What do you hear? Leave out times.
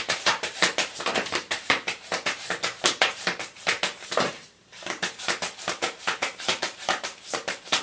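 A deck of tarot cards being shuffled by hand: a fast run of light card slaps and flicks.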